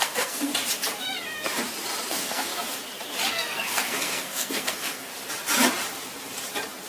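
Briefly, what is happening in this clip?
A domestic cat meowing faintly a few times, over soft rustling and handling of fabric chair webbing being wrapped around the seat frame of a stick chair.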